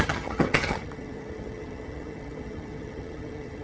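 A quick cluster of rustles and taps in the first second as small paper product packets are handled, then quiet room tone with a faint steady hum.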